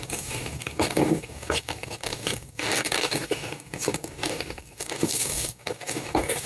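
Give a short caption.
A cardboard toy box and its clear plastic packaging being torn and crinkled open by hand, in irregular rips and rustles.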